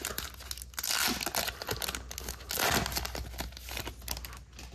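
Wrapper of a pack of baseball cards being torn open and crinkled: a rip about a second in, a louder sharper one near three seconds, then softer crinkling that dies away.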